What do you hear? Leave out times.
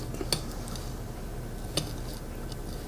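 Fillet knife working along a burbot's rib cage, the blade ticking over the thin rib bones and slicing flesh in scattered small crisp clicks and crunches, over a steady faint hum.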